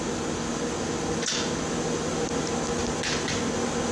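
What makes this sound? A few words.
hum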